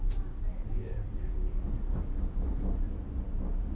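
Low, steady rumble inside a gondola cabin riding down its haul cable, with one sharp click about a third of a second in.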